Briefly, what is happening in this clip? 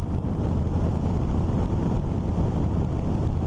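Steady low rumble of wind buffeting the microphone of a camera riding on a moving vehicle, mixed with road noise.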